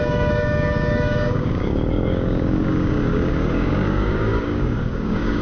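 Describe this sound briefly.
KTM motorcycle engine under way over a steady low rush of wind.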